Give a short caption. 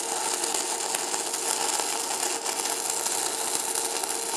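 Stick welding arc from a 1/8-inch E6011 rod run on DC positive.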